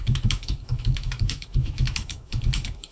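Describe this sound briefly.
Typing on a computer keyboard.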